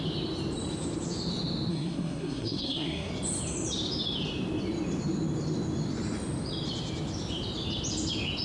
keyembempt secret spot - finally peace
weekend van da corona